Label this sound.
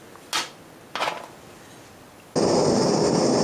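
blowtorch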